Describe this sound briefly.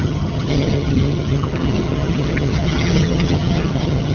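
Wind buffeting the microphone, with waves and water noise beneath it.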